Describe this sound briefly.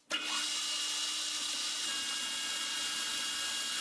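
Metal lathe running with its chuck spinning, turning down an aluminium spacer.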